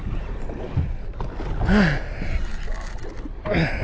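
Steady wind and water noise aboard a small boat at sea, with a few short voice sounds.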